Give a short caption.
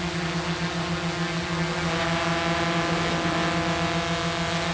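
Quadcopter's four DYS D4215 650kv pancake brushless motors spinning 10x4.7 inch propellers in flight and hover: a steady, multi-tone propeller buzz whose pitches shift slightly as the motors adjust. It grows louder as the craft comes in close.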